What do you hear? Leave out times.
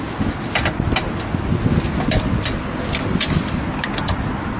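A dozen or more sharp, irregular metallic clinks and clacks as backhoe mounting hardware is handled and latched at the rear of a John Deere sub-compact tractor.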